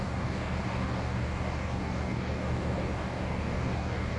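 Fire engine's diesel engine idling steadily, a low even running sound.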